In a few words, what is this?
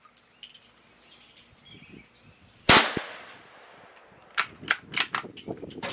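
rifle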